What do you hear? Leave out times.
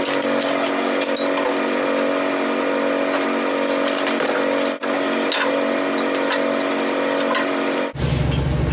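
A plastic gallon jug of liquid concrete sealer shaken hard.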